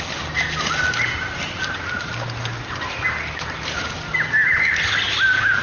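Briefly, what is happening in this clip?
Birds chirping in bursts, with scattered sharp clicks that fit the crackle of glowing wood embers.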